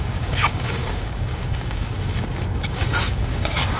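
A metal spoon scraping and clinking against a small metal bowl, a few short strokes with the sharpest about three seconds in, over a low steady hum.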